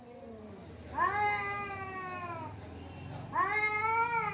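Domestic cats yowling in a face-to-face standoff: three long, drawn-out caterwauls, each rising and then sliding down in pitch, with a lower, falling moan overlapping the first.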